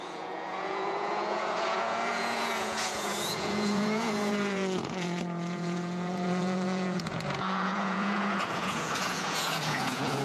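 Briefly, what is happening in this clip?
Rally cars going past one after another at speed, their turbocharged four-cylinder engines revving hard. The pitch climbs as the cars accelerate and drops sharply on downshifts and braking, several times over.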